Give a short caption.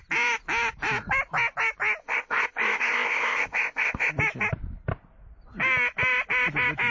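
Hand-blown duck call sounding loud, quick runs of mallard-hen quacks in three long strings with short breaks between, calling to ducks circling overhead.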